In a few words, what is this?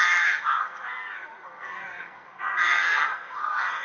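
crow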